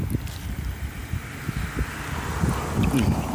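A man quietly sipping and swallowing coffee over a steady low background rumble, with a sharp click near the end.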